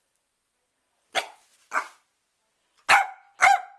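A young corgi barking four times in two pairs, the second pair louder.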